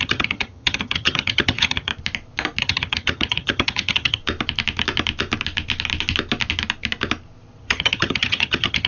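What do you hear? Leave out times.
Fast typing on a Cyberboard custom mechanical keyboard with lubed Holy Panda tactile switches, an aluminium plate and GMK Laser keycaps: a dense stream of keystrokes in runs broken by brief pauses.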